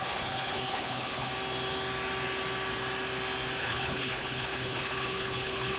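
Water cannon on an Isuzu tanker truck spraying a long jet of water: a steady, loud rushing hiss over the steady hum of the truck's engine.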